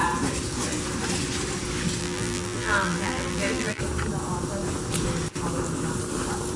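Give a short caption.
Horses' hoofbeats on the soft sand footing of an indoor riding arena as several horses move around the ring, with faint voices and a steady low hum.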